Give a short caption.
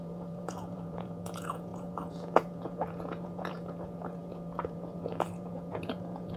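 Close-miked chewing and mouth noises of a person eating a dense, moist chocolate brownie with a slightly crisp top.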